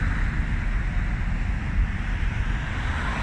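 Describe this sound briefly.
Road traffic passing close by: two vehicles swish past.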